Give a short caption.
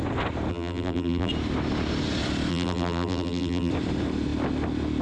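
Motorcycle engine running at cruising speed, with wind noise on the microphone and occasional short knocks.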